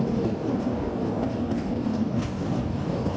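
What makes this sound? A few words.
freight train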